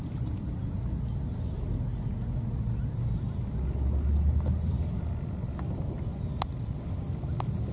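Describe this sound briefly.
Outdoor background: a steady low rumble with a faint steady high whine and a few isolated sharp clicks.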